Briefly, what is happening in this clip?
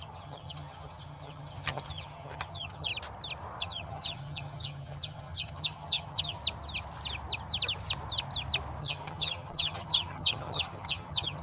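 Chickens clucking.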